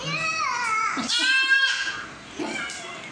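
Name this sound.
goat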